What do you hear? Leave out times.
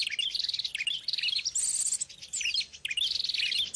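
Bird-luring recording of many small songbirds chirping and twittering over one another, high-pitched and continuous.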